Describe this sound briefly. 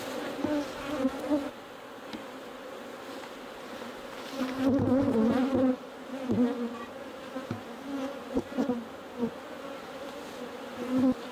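Swarming honeybees buzzing close around the microphone, a low buzz that swells and fades as bees pass near. Scattered knocks and clatter come from wooden hive boxes being handled and shifted.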